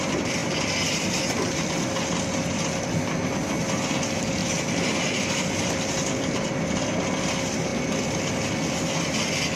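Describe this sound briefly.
Stainless steel continuous peanut fryer line running, its mesh conveyors and drive motor making a steady mechanical clatter and rumble.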